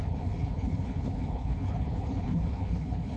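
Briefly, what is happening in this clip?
Stationary Class 456 electric multiple unit with its onboard equipment running: a steady low hum and rumble that does not change.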